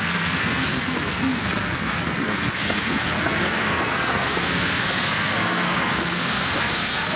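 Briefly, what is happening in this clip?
Steady hiss of a wet street in the rain: car tyres on rain-soaked asphalt and falling rain, with a faint engine hum coming and going underneath.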